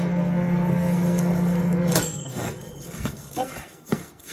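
A steady low electrical hum from a kitchen appliance cuts off with a click about two seconds in. After it come scattered knocks and scrapes of a spatula mixing grated cheese into a vegetable mixture in a glass bowl.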